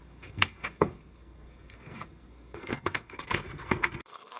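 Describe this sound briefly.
Crisp iceberg lettuce being torn apart by hand and handled in a plastic bowl and salad spinner: a long run of sharp crackling, tearing and crinkling bursts.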